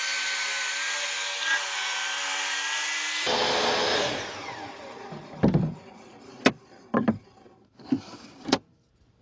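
Hercules 10-inch compact job site table saw running with its blade spinning free and a steady whine, switched off a little over a third of the way in and spinning down with a falling pitch. Then several short wooden knocks as boards are handled on the saw table.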